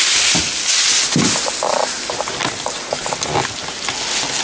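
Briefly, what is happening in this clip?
Strips of plastic grocery bags rustling and crinkling as they are handled and braided by hand, with a few sharp clicks along the way.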